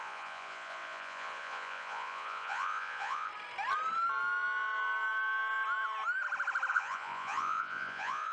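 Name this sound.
siren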